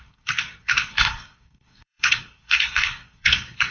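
Typing on a computer keyboard: about ten faint, sharp keystrokes in short irregular runs, with a pause of about a second partway through.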